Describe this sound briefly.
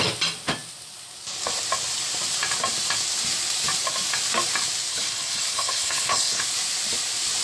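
Diced carrot, onion and garlic sizzling in oil in a non-stick frying pan, stirred with a wooden spoon that ticks and scrapes against the pan.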